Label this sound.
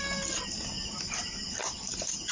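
cat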